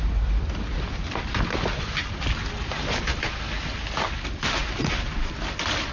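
Grape vine shoots being chopped off: a series of sharp snips and snaps with leaves rustling, the loudest snap about five seconds in.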